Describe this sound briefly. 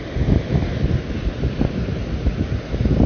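Wind buffeting a phone's microphone in loud, uneven gusts, over the wash of surf breaking on the beach.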